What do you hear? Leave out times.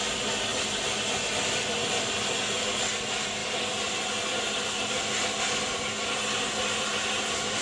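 Plasma cutter cutting through a car's steel rear floor from underneath.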